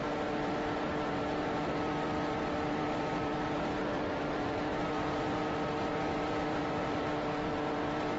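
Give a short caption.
Electric motor and propeller of an S800 FPV flying wing heard from its onboard camera in cruising flight: a loud, steady drone with a constant hum and a higher whine that wavers slightly in pitch, over a rush of wind noise.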